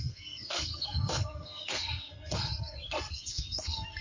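Small birds chirping and twittering, more of them toward the end, over the even tread of footsteps on pavement, about one step every half second or so.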